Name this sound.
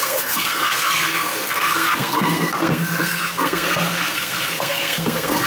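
sink tap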